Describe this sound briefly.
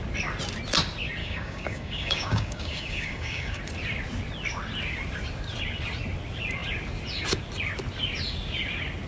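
Plastic straps of a strap toggle bolt clicking as the anchor is worked into a drywall hole.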